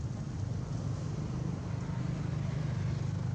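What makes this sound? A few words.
engine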